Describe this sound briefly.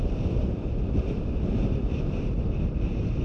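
Wind rushing over a GoPro Hero 4's microphone on a bicycle coasting downhill at speed: a loud, steady, low rumbling rush with a fainter steady hiss above it.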